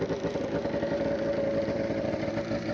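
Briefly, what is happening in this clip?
Race-modified 1997 Arctic Cat 440 snowmobile's two-stroke twin engine, fitted with race carbs, pistons and heads, idling steadily with a fast, even rattle of firing pulses.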